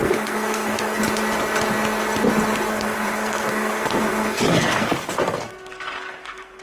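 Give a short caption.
A small electric kitchen appliance starts suddenly and runs with a steady motor hum and rattling as it throws its contents out of the top.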